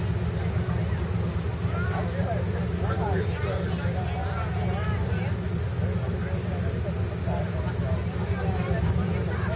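Pickup truck engine idling with a low, steady rumble, under the chatter of a crowd of spectators.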